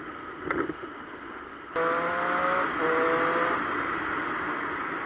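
Triumph Street Triple 765 inline-three motorcycle ridden at speed, engine note mixed with wind on the on-board camera. It gets suddenly louder about two seconds in.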